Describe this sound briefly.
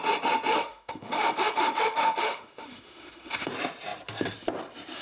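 Flat metal file rasping back and forth across the wooden fingers of a box joint, in several runs of quick strokes with short pauses between. It is very light filing to ease a joint that fits too snugly.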